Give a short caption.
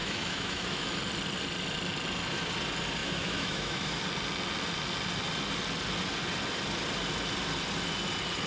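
Milwaukee M18 Fuel cordless drill driving a hole saw through steel tubing in a billet tube notcher.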